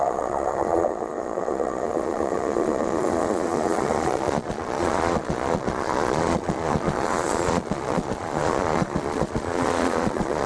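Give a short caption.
A ScotRail diesel multiple unit passes close by at speed.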